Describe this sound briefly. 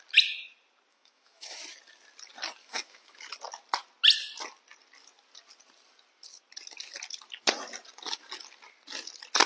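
Baby macaques giving short high-pitched squeaks, three of them, over the crinkling and rustling of plastic snack wrappers being handled and opened.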